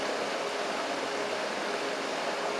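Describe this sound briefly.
Steady rushing of flowing river water, an even hiss-like wash with no distinct events.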